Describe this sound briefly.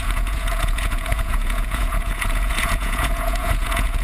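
Wind buffeting an action camera's microphone on a mountain bike riding fast down a gravel track, over the steady rush of knobby tyres on loose gravel and a constant patter of rattling clicks from the bike and the camera mount.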